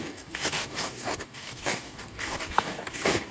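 Footsteps walking across wet snow and grass: short, irregular soft steps.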